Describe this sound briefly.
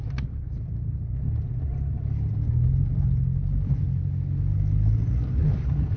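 Peugeot 106 engine and running gear heard from inside the cabin while driving over a rough dirt track, the revs rising and falling.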